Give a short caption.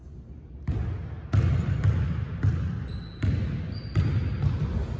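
Basketball dribbled hard on a hardwood gym floor.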